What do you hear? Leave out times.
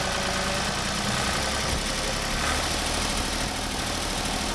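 Ford 555 backhoe loader's engine running while the loader carries a bucket of dirt, its note changing with throttle and load several times, with a few short knocks of the machine working.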